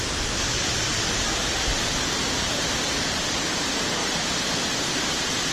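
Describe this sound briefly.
Steady rush of white water from a fast stream tumbling over rocks below a pair of waterfalls, with a few low thumps of wind or handling on the microphone.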